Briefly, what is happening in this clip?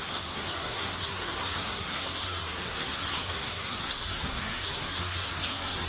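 Steady rainfall on trees and garden foliage: an even hiss of rain with many individual drops ticking close by.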